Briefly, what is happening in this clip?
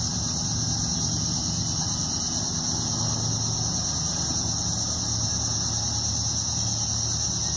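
Evening insect chorus.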